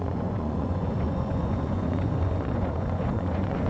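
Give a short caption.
Quad bike (ATV) engine running under way over a rough, muddy dirt road, its low drone changing pitch in steps as the throttle changes, with scattered knocks and rattles from the bumpy ride.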